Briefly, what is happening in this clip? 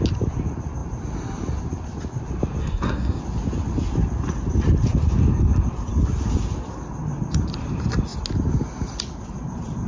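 Hands working a small Allen key into a plastic phone mount: uneven rustling and handling noise.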